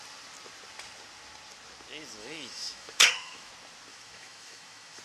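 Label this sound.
puppy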